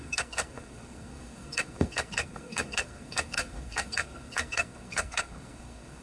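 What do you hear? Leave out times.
Small plastic stacking figure toy clicking and rattling as it rocks: sharp clicks in quick irregular runs, with three dense rattling bursts.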